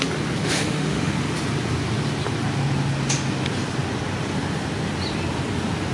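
Steady background rumble and low hum of distant traffic, with a few brief faint clicks.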